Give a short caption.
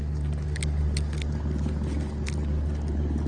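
Alpine marmots eating close to the microphone.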